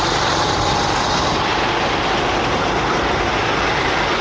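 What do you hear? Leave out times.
Racing kart engine running steadily at speed, with heavy rumble and rushing noise and no letup.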